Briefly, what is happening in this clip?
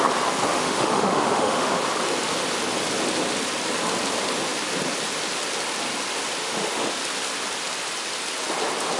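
Steady rain.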